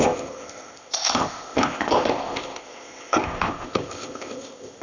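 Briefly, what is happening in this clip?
Hands handling and refitting the plastic scuttle trim and rubber seal around a Mini's battery box.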